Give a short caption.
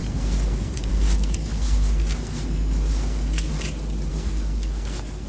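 Low rumble and handling noise from a handheld camera carried at a walk, swelling and easing with the movement, with scattered light clicks and rustles.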